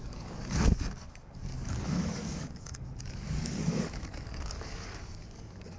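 A heavy paper sack of concrete mix being handled: a sharp knock at the start and a heavy thud about half a second in, then softer bumps and rustling.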